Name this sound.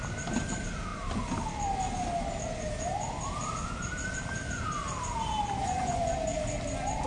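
siren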